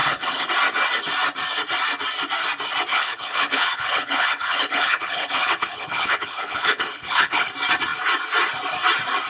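A kiln shelf being scrubbed by hand with a red-handled abrasive tool: a continuous rasping scrape in quick, irregular back-and-forth strokes, grinding the fired-on crust off the shelf's surface.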